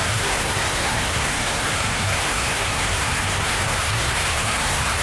Treffpunkt Chill und Essen und Musik und typisch Welschland, französisch ist einfach sinnlich
Lausanne, Switzerland